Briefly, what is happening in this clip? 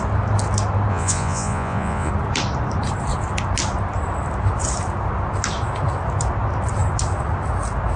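Scattered sharp clicks and snaps, a few louder than the rest, over a faint low steady hum.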